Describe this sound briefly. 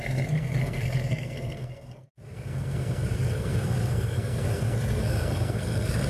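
Loud, deep rumble of a classic car's engine running, steady and throbbing at idle.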